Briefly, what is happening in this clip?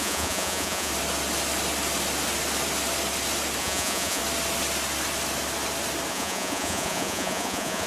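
Steady paper-mill machinery noise: a dense rush of flowing pulp stock over electric motors, with one thin steady whine.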